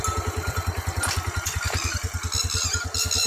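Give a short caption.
Motorcycle engine running at low, steady revs with an even, fast putter.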